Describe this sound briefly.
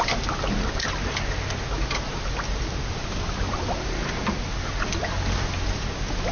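Water trickling and lapping against an aluminium boat hull over a low steady rumble.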